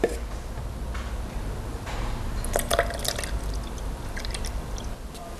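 Liquid transparent ceramic glaze poured from a plastic jar into a plastic measuring cup, with wet splashing and dripping and a few light clicks of the stirring stick against the cup.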